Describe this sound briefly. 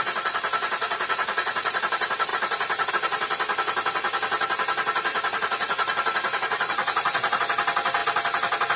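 Range Rover Sport engine cranked by its starter motor.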